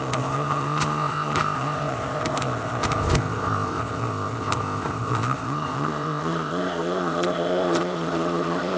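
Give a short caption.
Snowmobile engine running steadily under way.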